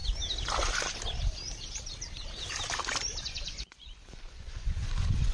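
Small birds chirping rapidly, with two splashes of water as a fishing net is pulled up out of a pond. After an abrupt cut about three and a half seconds in, footsteps through grass come in.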